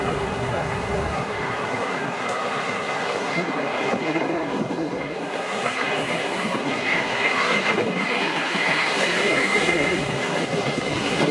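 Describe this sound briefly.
JR Freight EF210 electric locomotive and its container wagons rolling past, climbing a steep grade under power.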